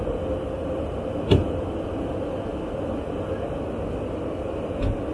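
Steady drone of engine and airflow noise inside a KC-135 Stratotanker's boom pod, with a steady hum running through it. A sharp knock comes about a second in, and a softer one near the end.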